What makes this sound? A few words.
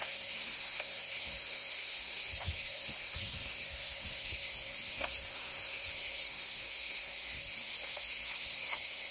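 cicadas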